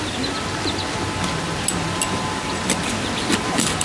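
A small fish being cut and handled on a boti blade, heard as a few sharp clicks and taps over a quiet background. The loudest tap comes a little before the end.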